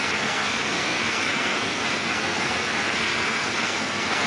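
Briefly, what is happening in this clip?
Small desk fan running, a steady whir of motor and air rushing off the blades.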